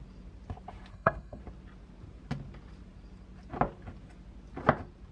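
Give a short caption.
A chef's knife slicing king oyster mushrooms into bite-size pieces on a wooden cutting board.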